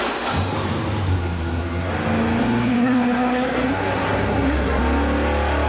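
V8 engine with a solid roller camshaft running wide open on an engine dyno during a power pull. Its note rises slowly and steadily as the rpm climbs from about 3,000 to about 3,700.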